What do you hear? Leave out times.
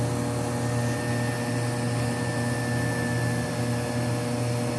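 Beckman J2-21 refrigerated centrifuge running with its rotor at about 11,000 rpm: a steady machine hum made of several tones, with a faint high whine that drifts slowly down in pitch.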